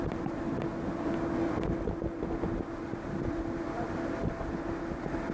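Wind noise on the microphone of a camera riding down a mountain road on a bicycle, with scattered clicks and knocks from the bike over the road surface and a faint steady hum underneath.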